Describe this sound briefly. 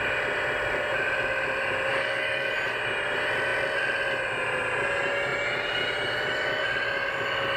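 Hydraulic pump of a 1/14-scale radio-controlled hydraulic CAT 330D excavator whining steadily as the machine digs and swings, its pitch sagging and recovering slightly as the hydraulics take load.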